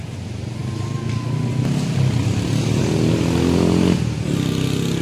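A motor vehicle's engine passing on the street, growing louder over a few seconds and then easing off slightly before the sound cuts off.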